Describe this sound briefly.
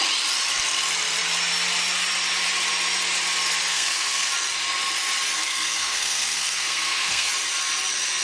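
Angle grinder running, a continuous grinding noise that starts abruptly and holds an even level.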